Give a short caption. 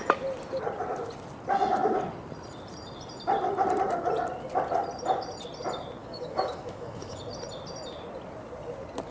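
Garden birds chirping and singing throughout, with scattered knocks and clicks of tools on the track and concrete.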